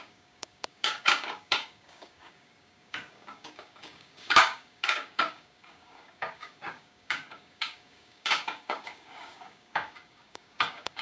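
A half-inch wrench clinking and scraping on a metal nut and bolt set through the wooden frame of a Hitchhiker spinning wheel as the nut is worked loose: irregular metallic clicks and clanks, the loudest a little under four and a half seconds in.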